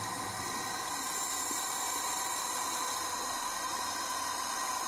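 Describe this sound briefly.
Underwater sound as a scuba diver's camera picks it up.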